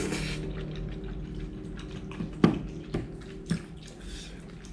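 Noodles being slurped from a fork, followed by mouth noises of eating. A fork then clicks sharply against a plastic takeaway container three times, about half a second apart, as more noodles are picked up.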